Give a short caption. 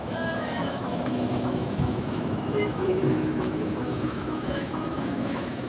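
Steady hiss of an outdoor propane burner under a wok of coconut-milk curry, with a continuous high insect trill behind it.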